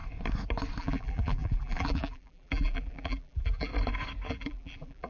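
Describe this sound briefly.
Rumbling and knocking picked up by a handlebar-mounted camera on a moving bicycle, with many sharp rattles and clicks.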